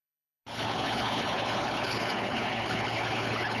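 An engine running steadily, a constant low hum under an even rush of outdoor noise, starting just under a second in.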